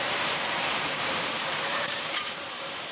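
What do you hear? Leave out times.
Omega automatic case packer and the folder-gluer line feeding it, running: a loud, steady machinery noise with a few sharp clicks as cartons are packed into corrugated cases.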